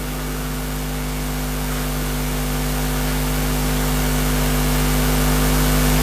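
Steady electrical mains hum with several buzzing overtones over a background hiss, slowly growing louder through the pause.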